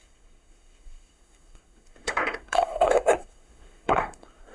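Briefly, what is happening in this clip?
Kitchen containers being handled on a table while salt and seasoning are fetched.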